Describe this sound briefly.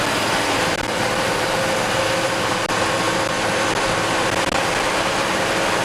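Ashok Leyland sleeper bus's diesel engine and road noise at highway speed, heard from inside the driver's cabin: a steady, even drone.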